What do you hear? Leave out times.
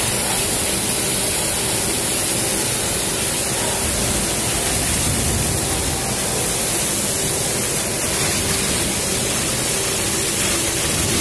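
Steady rushing noise of a tipping trailer bin unloading a load of Brachetto grapes and juice into a stainless steel receiving hopper.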